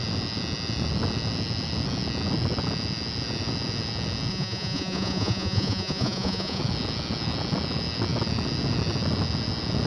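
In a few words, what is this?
auto rickshaw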